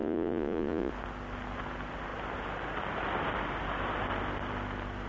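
Shortwave radio static from a numbers station transmission: a steady hiss with a low hum that cuts off about a second in, then fainter hum and a couple of small clicks.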